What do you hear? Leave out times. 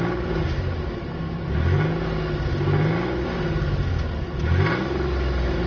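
1991 Chevy Corsica's engine heard at the tailpipe, revved in about five short blips that rise and fall.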